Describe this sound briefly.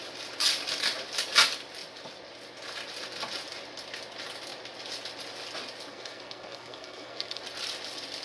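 Raw whole chickens being unwrapped and handled over a stock pot.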